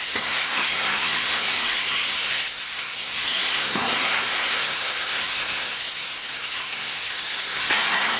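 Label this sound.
dominoes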